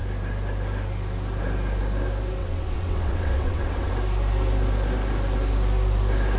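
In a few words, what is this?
electrical hum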